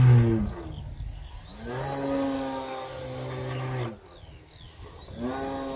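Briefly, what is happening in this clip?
Electric motor and propeller of a Mercury Galahad model plane converted to electric power, droning in three bursts. Each burst rises in pitch as the throttle opens and drops away as it is cut back.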